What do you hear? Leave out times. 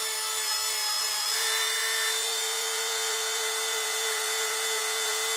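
Small electric sanding disc running with a steady whine, its pitch stepping slightly a couple of times.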